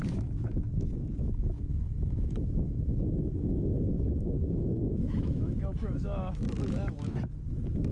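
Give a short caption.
Wind buffeting the microphone: a heavy, steady low rumble across open water.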